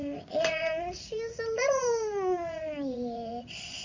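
A young girl's voice singing wordlessly: a few short notes, then one long note sliding steadily down in pitch for nearly two seconds.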